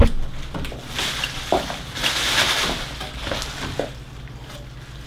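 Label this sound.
screws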